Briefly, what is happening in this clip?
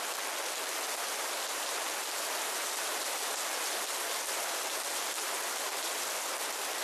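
Mild rain falling steadily on a roof: an even hiss of countless small drop hits, with no lulls or gusts.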